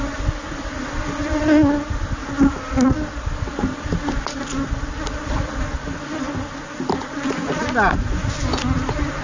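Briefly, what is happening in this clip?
Honeybees buzzing steadily around an opened hive. Scattered sharp clicks and knocks and a spell of low rumble from the hive being worked come through the buzzing.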